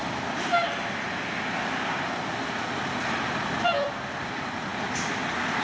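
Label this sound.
fire engine siren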